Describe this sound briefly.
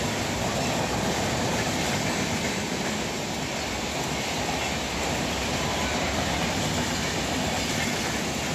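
Avadh Assam Express passenger train running through the station at speed, its red-and-grey LHB coaches passing close by. The wheels make a loud, steady rumble on the rails.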